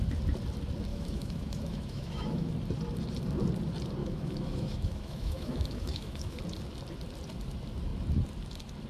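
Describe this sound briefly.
Bammy and onion pieces frying in shallow oil.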